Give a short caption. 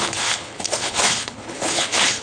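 Paring knife dicing an onion on a cutting board: a string of irregular crisp cuts through the onion layers and light taps of the blade on the board.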